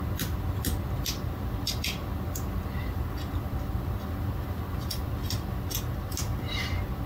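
Small sharp metallic clicks, about ten in two groups, from a T6 Torx driver working out the pocket-clip screws of a Benchmade Mini Bugout knife.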